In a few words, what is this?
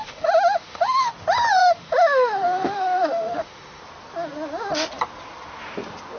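dog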